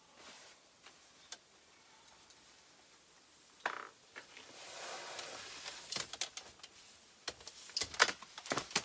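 Boots stepping down a telescoping aluminium ladder from a rooftop tent: irregular knocks and clinks, louder toward the end, ending in a short metallic ring. A sharp click and a brief rustle of clothing come before the steps.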